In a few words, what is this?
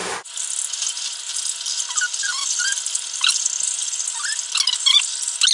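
spoon stirring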